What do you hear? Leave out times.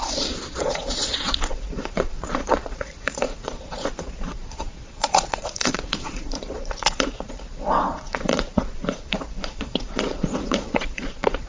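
Close-miked biting and chewing of a chocolate-coated ice cream bar with crushed nuts: the crisp chocolate shell cracks in many sharp, irregular crunches.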